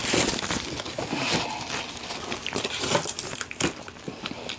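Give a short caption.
Loose plastic sheeting crinkling and rustling as a cardboard box is slid over it and handled, with scattered sharp knocks and clicks.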